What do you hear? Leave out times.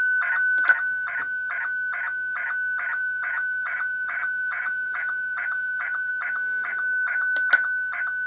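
Slow-scan television (SSTV) image signal from a Quansheng UV-5R Plus transmission, heard as radio audio.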